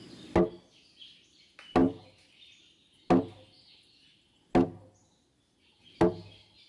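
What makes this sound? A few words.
axe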